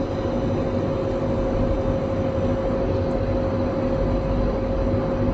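Steady room tone: an even low hum with a faint constant whine and no distinct events.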